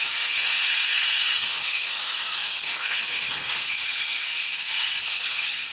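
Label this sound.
compressed air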